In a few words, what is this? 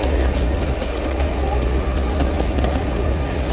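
fire truck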